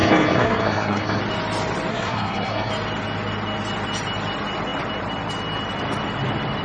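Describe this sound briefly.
Road noise heard from inside a moving car: a steady hum of engine and tyres.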